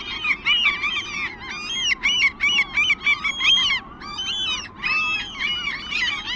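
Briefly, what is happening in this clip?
A dense chorus of frogs calling.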